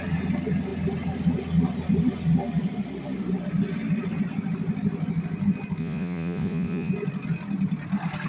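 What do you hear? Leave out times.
1983 Johnson Seahorse 4.5 HP two-stroke outboard motor running steadily in a test barrel, its propeller churning the water.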